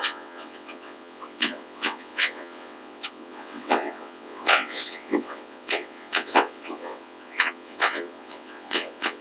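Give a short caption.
Torque wrench clicking as the HEMI V8's smaller cylinder-head bolts are tightened to the final torque setting of 25: sharp, irregular clicks, some in quick little runs, from the wrench's ratchet and its release click.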